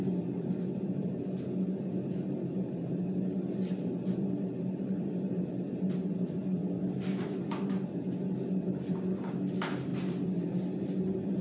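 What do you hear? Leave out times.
Steady hum of a kitchen range-hood exhaust fan, with a few light clinks and knocks of cookware scattered through.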